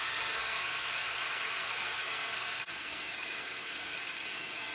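Heat gun blowing: a steady hiss of rushing air from its fan, heating a battery BMS's high-temperature thermal switch to test its charge cutoff. The level drops slightly just under three seconds in.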